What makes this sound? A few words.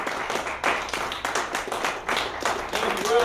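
audience applause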